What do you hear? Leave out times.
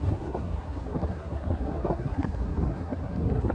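Motorcycle ride on a rough road: wind buffeting the microphone over the engine and road noise, with many short knocks.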